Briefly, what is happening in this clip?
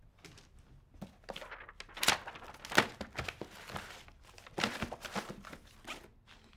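Someone rummaging on a floor among crumpled paper: a run of rustling, crinkling and knocks.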